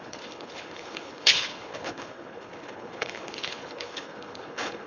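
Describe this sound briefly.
Crustless ciabatta torn apart by hand, with soft crackling as the crumb pulls apart, and pieces dropped onto a baking tray lined with baking paper. There are three louder brief papery hits.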